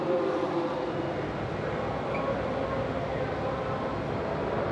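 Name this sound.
race car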